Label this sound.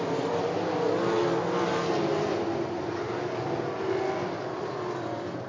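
race car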